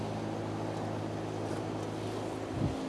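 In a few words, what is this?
machine hum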